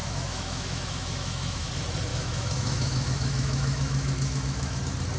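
A car engine running close by, a low, steady drone that grows louder in the middle and changes near the end.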